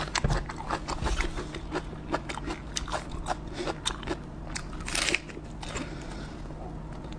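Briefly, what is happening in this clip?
Raw red onion being bitten and chewed: a dense run of crisp, wet crunches.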